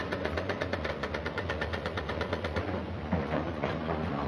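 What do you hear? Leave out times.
Diesel excavators running at work, with the rapid, steady hammering of a hydraulic rock breaker on a yellow SANY excavator breaking rock, and loose rock clattering as a bucket digs into rubble.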